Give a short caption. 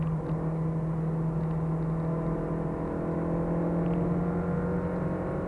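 Car engine heard from inside the cabin while driving hard on a race track, its note holding steady and slowly climbing as it pulls through the gears.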